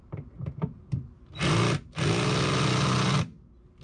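Cordless drill driving at the screws of a seat pedestal's base plate on a fibreglass boat deck: a few light clicks, then the motor runs in three bursts, a short one, a longer steady run of about a second, and another starting near the end. The screws are set in 5200 adhesive sealant and are not coming out.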